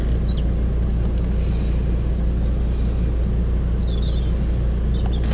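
Car engine idling, a steady low rumble heard from inside the cabin, with a few faint high chirps over it.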